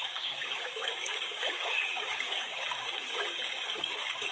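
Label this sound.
water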